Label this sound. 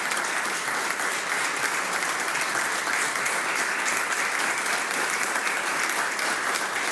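applause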